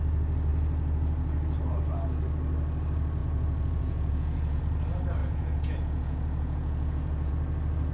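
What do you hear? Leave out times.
Steady low drone of a vessel's engine and machinery, heard inside the wheelhouse, with a couple of sharp clicks and faint distant voices.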